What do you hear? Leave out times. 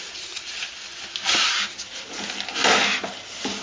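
Sewer inspection camera's push cable being pulled back through the line.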